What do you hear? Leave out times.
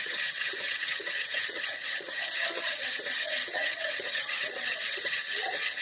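Motorised coil winding machine running steadily, winding copper wire onto the bobbin of a 300B valve-amplifier output transformer. It makes a steady whirring hiss with a regular light ticking, and a couple of small knocks along the way.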